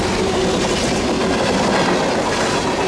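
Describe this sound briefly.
Railroad cars rolling steadily past, their wheels clicking rhythmically over the rail joints.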